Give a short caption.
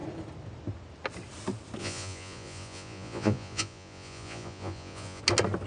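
Wood campfire crackling: scattered sharp pops and cracks at irregular intervals, with a few soft rustles between them.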